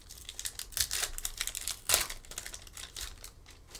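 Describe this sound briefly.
Wrapper of an NBA Hoops Premium Stock trading-card pack being torn open and crinkled by hand.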